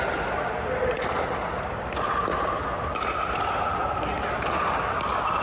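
Pickleball paddles striking the plastic ball: sharp, short pocks every second or so, in a large indoor dome, with voices in the background.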